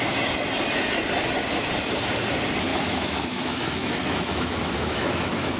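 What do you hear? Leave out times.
Double-stack intermodal freight train rolling past close by: a steady loud rumble and rattle of wheels on rail.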